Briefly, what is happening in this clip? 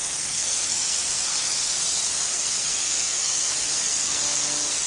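Pressure washer jet spraying against brickwork.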